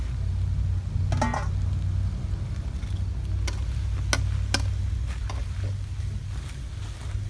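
A metal spoon clinking against a steel wok and bowl. There are a few light clicks and two sharp clinks about half a second apart, the loudest sounds, over a steady low rumble. A brief chicken call comes about a second in.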